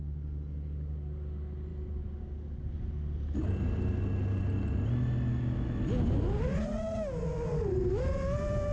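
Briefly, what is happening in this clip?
FPV quadcopter's brushless motors.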